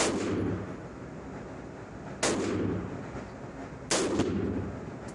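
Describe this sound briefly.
AR-15 rifle in .223 firing nine single shots at slow, uneven intervals, as when sighting in, each report echoing briefly off the walls of an indoor range.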